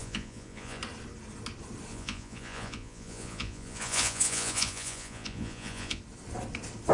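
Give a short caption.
Hand-cranked meat grinder crushing dry cookies: faint, uneven crunching and crackling with scattered clicks, and a few louder bursts.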